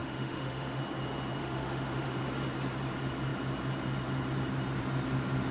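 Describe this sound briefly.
A Class 170 Turbostar diesel multiple unit runs in and brakes to a stop, with several hisses of air from the brakes.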